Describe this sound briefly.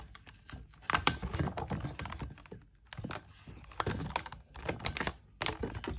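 Inflated latex modelling balloons being twisted and squeezed by hand: irregular rubbery rubbing and crackling in quick bunches, with short pauses between.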